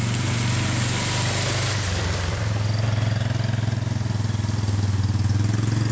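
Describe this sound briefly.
Four-wheeler (ATV) engine running as it rides up the track, passes close, and heads off.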